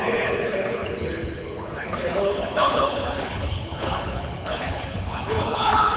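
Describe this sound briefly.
Badminton rackets striking a shuttlecock in a rally.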